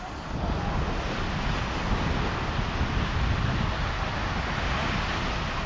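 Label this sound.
wind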